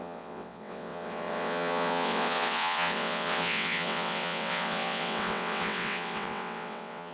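Rally car passing at speed on a gravel stage. The engine note rises as it approaches, drops in pitch as it goes by about two and a half seconds in, then holds steady as it pulls away, with a hiss of tyres on gravel around the pass. The sound cuts off abruptly near the end.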